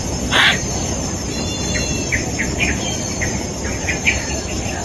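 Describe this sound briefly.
A steady, high-pitched chorus of insects shrilling through the whole stretch, with scattered short chirps and faint clicks.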